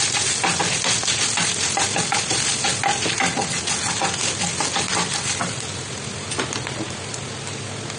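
Dried red chillies, grated coconut, curry leaves and lentils sizzling as they roast in a nonstick pan, with a wooden spatula stirring and scraping through them in quick strokes. The stirring stops about five and a half seconds in and the sizzle carries on more quietly.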